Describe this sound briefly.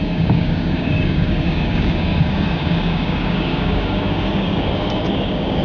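Steady low road and engine rumble heard from inside a slowly moving car.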